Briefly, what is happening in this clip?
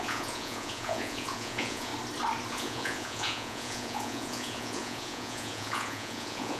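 Hot-spring water running from a spout into a wooden bathtub.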